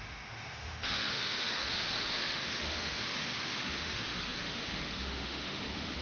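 Crown Fountain water pouring down the glass-block towers and splashing into the shallow pool: a steady rushing hiss that suddenly gets louder about a second in.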